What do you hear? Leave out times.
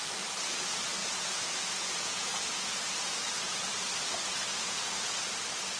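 Stream water splashing steadily over small cascades on flat rock ledges.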